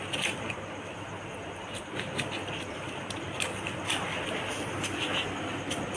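Paper banknotes crinkling and rustling as a small child's hands shuffle them, a scatter of short crackles over a steady low hiss.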